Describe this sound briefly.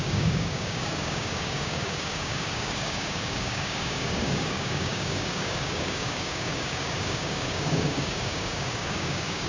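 Thunderstorm: steady rain with rolling thunder.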